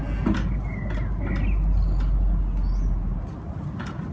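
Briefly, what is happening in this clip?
Tippler pigeons flapping their wings as they come down to land on the loft.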